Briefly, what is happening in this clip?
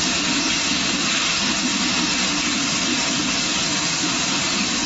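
Steady rushing of tap water running through a filter pump (water aspirator) that draws a vacuum on a Büchner flask, while a water sample is poured into the Büchner funnel and sucked through the filter paper.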